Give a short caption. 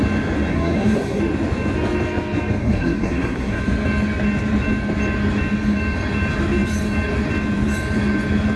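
Long coal train of open-top gondola cars rolling past steadily, wheels clicking over the rail, with a steady high ringing tone running through it.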